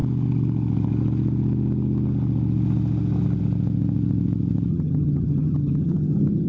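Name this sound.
car engine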